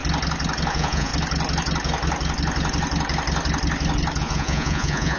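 Diesel engine of a Fiat 352C crawler tractor running steadily, with an even, rapid diesel knock.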